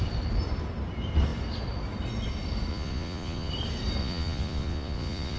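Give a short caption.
An EH200 electric locomotive moving slowly through the depot tracks, its wheels squealing on the curves in several high steady tones, over a low steady hum.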